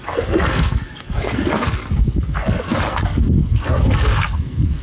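Seawater sloshing and splashing in irregular surges, with a low wind rumble on the microphone.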